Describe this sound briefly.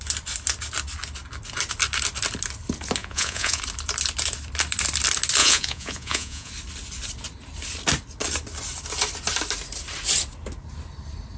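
Scattered clicks and knocks of hands at work on an electric guitar on the bench.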